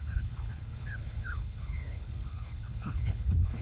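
Beagle puppies giving several faint, short squeaks in the first couple of seconds, over a steady high insect trill and a low rumble.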